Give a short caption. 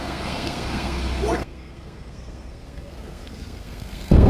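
Road traffic sound.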